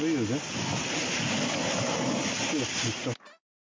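Men shouting a count over a steady splashing, rustling noise as a giant catfish is heaved into a small boat. The sound cuts off abruptly about three and a half seconds in.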